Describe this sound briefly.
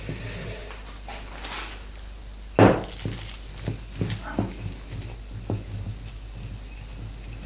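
A plastic bottle rolled and pressed by hand over plastic film on wet paint.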